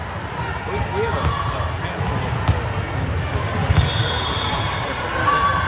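A volleyball bouncing a few times on the hardwood gym floor, the strongest thud about four seconds in, over the echoing chatter of players and spectators in a large gym.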